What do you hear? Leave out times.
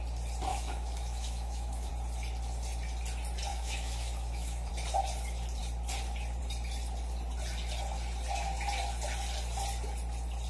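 Water running from a kitchen tap while a metal pot is scrubbed and scoured by hand, with irregular scraping strokes and a few light knocks of the pot.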